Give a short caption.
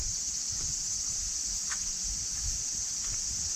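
A steady, high-pitched chorus of insects buzzing without a break in summer woodland.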